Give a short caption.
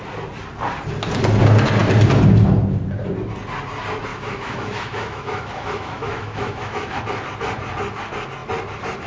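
Bristle bath brush scrubbing through the wet, soapy coat of a Rottweiler: a steady, fast rubbing of many quick strokes.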